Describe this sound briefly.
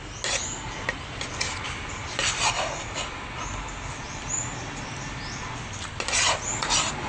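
Metal spoon and fork clinking and scraping now and then against a plate, a few sharp clicks spread out with long gaps between.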